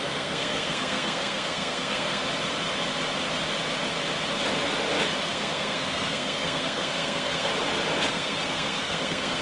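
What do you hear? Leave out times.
Brother DCP-L2550DW laser printer starting a print job and warming up: a steady mechanical whir from its fan and motors, with a couple of faint clicks.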